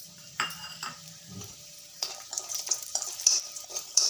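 Badi (sun-dried lentil dumplings) frying in a little oil in a metal kadai, with a spoon stirring them and scraping and clicking irregularly against the pan over a light sizzle.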